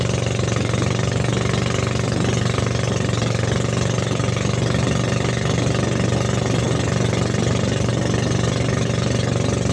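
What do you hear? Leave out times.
Engine of a motorized bangka outrigger boat running steadily under way, a constant low hum, with water rushing and splashing along the hull.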